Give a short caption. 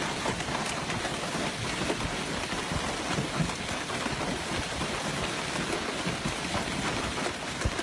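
Heavy hailstorm: hailstones pelting the ground in a loud, dense, steady patter of countless small impacts.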